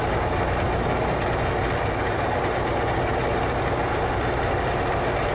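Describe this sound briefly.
Horizontal boring rig running steadily, turning a drill rod that pulls a 4 3/8-inch back reamer through a 10-inch concrete block, the reamer grinding through the concrete.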